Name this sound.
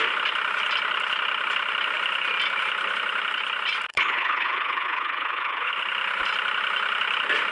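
motor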